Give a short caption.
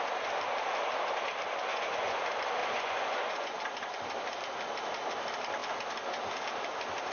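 Running noise in the cab of an FS E.656 electric locomotive at speed: a steady rushing of wheels on track.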